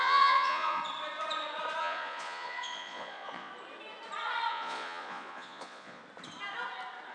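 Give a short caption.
Floorball play in a sports hall: short clacks of plastic sticks striking the light plastic ball and the floor, with players shouting calls to each other, echoing in the hall.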